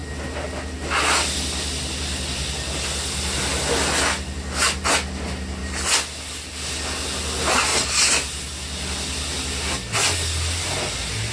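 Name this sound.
machinery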